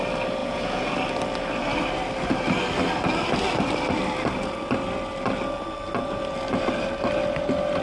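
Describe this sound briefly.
Electric drive motor and gearbox of an RC scale crawler with a Blazer K5 body whining at a steady pitch as it crawls slowly.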